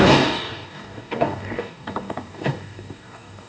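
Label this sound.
liftgate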